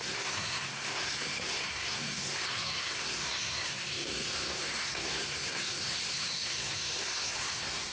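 Minced beef and chopped onions sizzling in hot ghee in a clay pot, stirred and scraped with a wooden spoon, with a steady crackle and scattered clicks.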